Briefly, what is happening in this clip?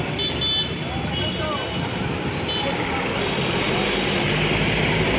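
Street noise with many people talking, and vehicle horns honking several times.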